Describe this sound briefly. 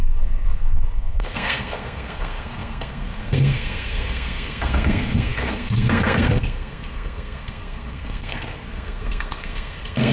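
Cold tap water running into a stainless steel bowl in a steel sink while hands swish and rub freshly boiled shiso buckwheat noodles, with a few knocks of metal bowl and colander. This is the rinse that washes off the starch and firms the noodles.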